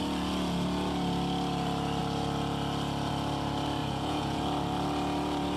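Rock buggy's engine running hard at steady high revs as it climbs a steep dirt bank, spinning its tyres. The engine note drops away suddenly at the very end.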